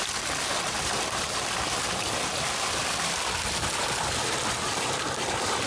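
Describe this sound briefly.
Fountain water splashing steadily into its basin, a continuous hiss of falling water.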